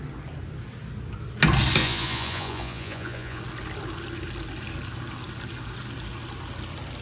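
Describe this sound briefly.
Kohler Steward Hybrid urinal flushing.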